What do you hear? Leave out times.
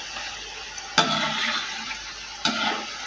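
Khurma dough pieces deep-frying in hot oil in a kadhai.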